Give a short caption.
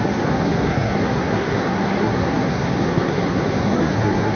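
CNC router running steadily as its spindle and bit work along an aluminium composite (Alupanel) sheet on a vacuum hold-down table, with dust extraction drawing through the hose: an even, unchanging machine noise with a faint steady hum and whine.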